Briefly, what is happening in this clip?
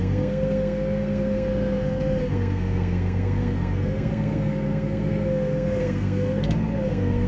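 New Holland backhoe's diesel engine and hydraulics running at working speed while digging a footing trench.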